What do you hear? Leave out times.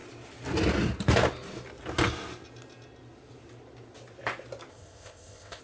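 Plastic cabinet of a small portable TV being turned over and set down on a workbench.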